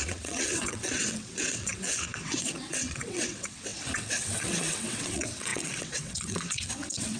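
Freeze-dried peach puff candy being bitten and chewed, close to the mouth: many faint, irregular crunches.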